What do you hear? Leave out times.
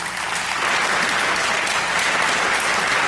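Large audience applauding.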